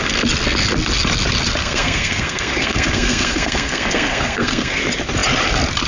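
Mountain bike riding over rough singletrack: tyres rolling over dirt, roots and rocks, with irregular clicks and knocks as the bike rattles over the bumps, over a steady low rumble.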